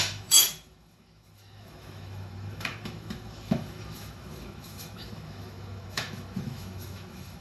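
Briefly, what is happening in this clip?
Irregular sharp clinks and knocks: a metal spoon against a stainless steel frying pan and a wooden rolling pin knocking on the counter as chapati dough is rolled and cooked.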